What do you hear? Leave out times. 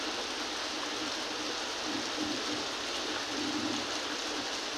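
Heavy rain falling steadily on a flat rooftop and the buildings around, a dense even hiss.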